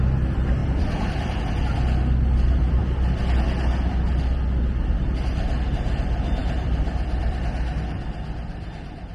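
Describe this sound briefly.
City road traffic.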